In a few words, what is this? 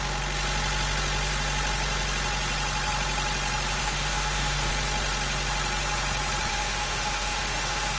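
car engine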